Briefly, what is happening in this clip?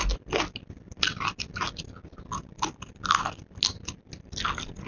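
Close-miked bites and chewing of crispy breaded fried chicken: the crust crunches and crackles in quick irregular bursts throughout.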